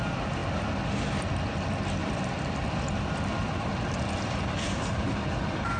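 Water poured from a jug into a stainless steel pan of sliced shiitake mushrooms, a steady rushing noise. About five and a half seconds in, a steady high whine starts over the pan coming to a boil.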